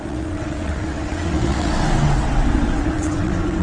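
City street traffic: a vehicle passes, its rumble swelling about two seconds in and fading, over a steady hum.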